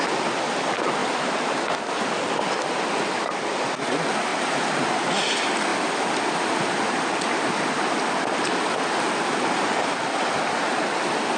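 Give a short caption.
Shallow, rocky river rapids rushing steadily.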